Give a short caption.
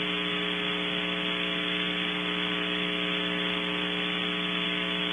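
Steady electrical hum with a buzz of evenly spaced overtones and a constant hiss from the nest camera's audio line.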